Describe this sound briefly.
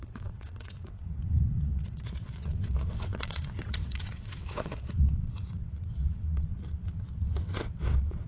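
Plastic wrapping and packing tape on a cardboard box crinkling and crackling as hands turn it and pick at the wrap.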